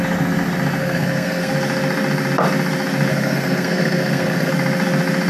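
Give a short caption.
Bench milling machine running with a 12 mm carbide end mill in the spindle: a steady motor hum with a faint regular pulsing.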